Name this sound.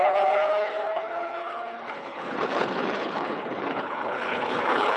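race car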